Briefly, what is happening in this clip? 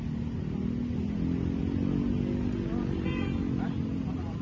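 Steady low rumble of road traffic and idling vehicles, with indistinct voices mixed in.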